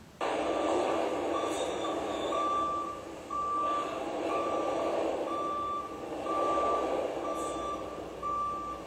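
Vehicle reversing alarm beeping evenly, about one beep a second, over the steady running of a farm vehicle's engine in a barn.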